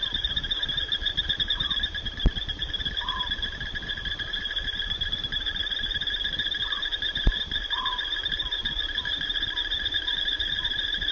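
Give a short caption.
Night chorus of insects and frogs: a steady, shrill, unbroken trilling.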